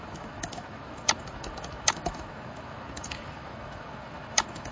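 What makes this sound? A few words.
computer keyboard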